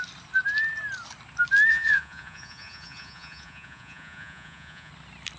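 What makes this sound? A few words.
human whistle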